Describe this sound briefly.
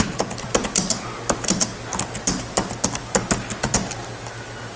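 Typing on a computer keyboard in quick runs of keystrokes. There are two main bursts with a short pause between them.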